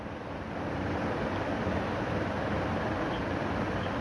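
Steady rushing background noise with no distinct events, rising a little after about a second.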